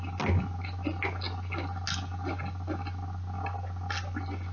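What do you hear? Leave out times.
Close-up chewing of food.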